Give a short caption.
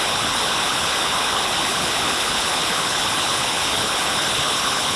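JetCat model jet turbine running at speed in flight, heard close up from on board the airframe: a loud, steady roar mixed with airflow rush, with a high turbine whine running through it.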